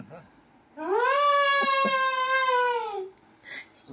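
A long, high wailing call about a second in, rising at the start and then sinking slowly, lasting a little over two seconds.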